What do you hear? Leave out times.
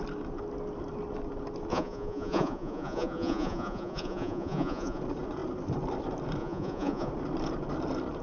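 Electric scooter running along a street: a steady hum and rumble from its motor and wheels, with scattered small knocks and clicks from the ride, over road traffic.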